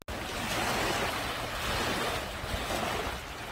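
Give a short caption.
Small waves breaking and washing up a sandy beach.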